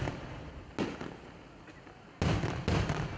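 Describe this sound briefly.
Aerial firework shells bursting overhead in sharp bangs, each with a trailing echo. The bangs come in quick volleys of three to seven.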